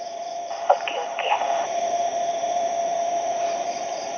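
Steady hiss with a thin steady tone under it. There is a sharp click about a second in, followed by a few brief faint sounds.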